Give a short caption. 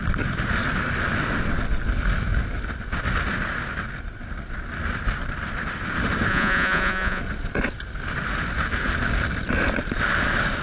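Wind rushing over the microphone of an open-cockpit powered-parachute trike in flight, over the steady drone of its engine and propeller.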